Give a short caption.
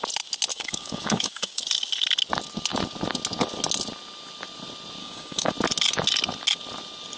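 Light kitchen clatter.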